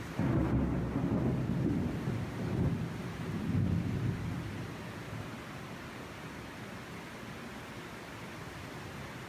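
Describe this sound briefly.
Heavy tropical downpour hissing steadily, with thunder rumbling over it.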